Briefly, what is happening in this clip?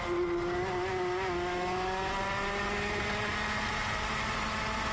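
Go-kart engine heard onboard while lapping a kart track. Its pitch climbs as the driver accelerates and drops back as he slows for corners, again and again through the lap.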